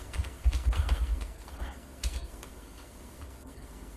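Typing on a computer keyboard: a quick run of keystrokes over the first two seconds or so, then a pause.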